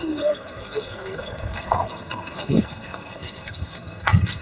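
Steady, faint, high-pitched drone of insects, with a single short knock about four seconds in.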